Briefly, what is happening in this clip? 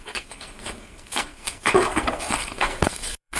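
Packaging of a flat-packed dresser being handled and pulled open.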